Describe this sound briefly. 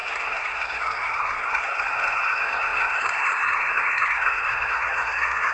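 Sound decoder in an HO-scale Rapido diesel locomotive playing its diesel engine running sound through the model's small speaker as it rolls along the track, growing steadily louder.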